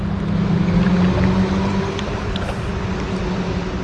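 A steady low hum, swelling about a second in and then slowly fading, over the steady rush of the high creek.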